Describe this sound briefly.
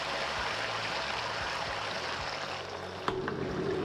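Chunjang (black bean paste) frying in hot lard in a carbon-steel wok, a steady loud sizzle as the paste bubbles through the oil.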